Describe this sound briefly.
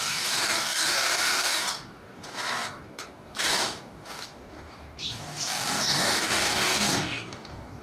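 Cordless drill driving screws to fasten galvanized steel mesh down, running in several long spells with short bursts and knocks between them.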